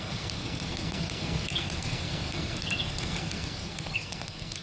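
Wood campfire crackling with irregular sharp pops, while a bird gives short chirps every second or so.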